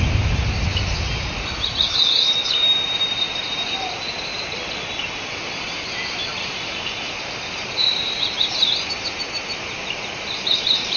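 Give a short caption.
Birdsong.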